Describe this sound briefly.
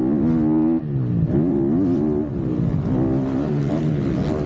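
MX2 motocross bike engine revving hard and easing off over and over as the rider works the throttle and gears.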